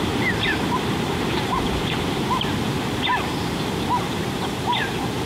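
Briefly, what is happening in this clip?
Wild birds calling.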